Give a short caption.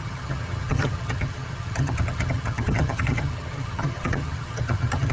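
Computer keyboard typing.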